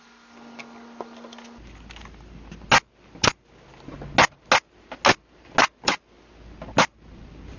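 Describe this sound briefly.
Pneumatic air nailer firing tiny brad nails through a hardboard backing into a pine star: about a dozen sharp shots at uneven intervals, several coming in quick pairs.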